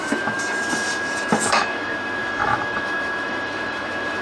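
A few light clinks and knocks of metal parts and tools handled on a wooden welding table, the sharpest a little under two seconds in. A steady high whine runs underneath.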